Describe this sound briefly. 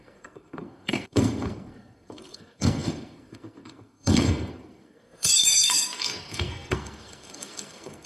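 Sharp snaps of packing strapping being cut with a multi-tool.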